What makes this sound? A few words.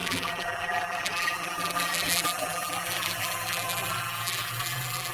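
utility vehicle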